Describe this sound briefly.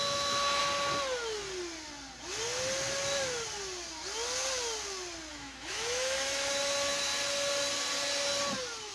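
Electric paint spray gun spraying black paint in about eleven short bursts. Each burst is a motor whine with a hiss of spray that slides down in pitch as the trigger is let go.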